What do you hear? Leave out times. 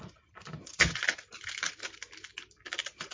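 Double-sided adhesive tape crackling and tearing as a tablet's pouch battery is pried and peeled off the frame by hand.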